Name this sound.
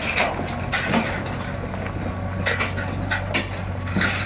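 tractor engine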